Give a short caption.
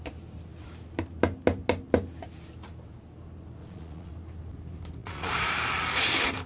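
A handful of sharp taps.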